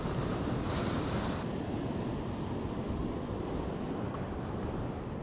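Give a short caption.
Sea surf washing on a rocky shore, mixed with wind buffeting the microphone.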